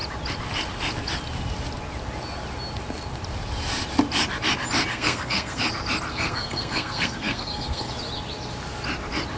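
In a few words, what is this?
bee smoker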